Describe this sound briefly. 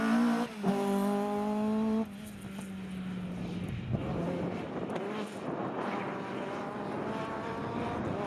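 Rally car engine accelerating hard.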